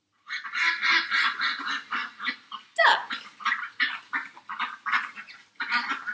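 Ducks quacking in a rapid run of short calls, with a sharper call about three seconds in that slides down in pitch.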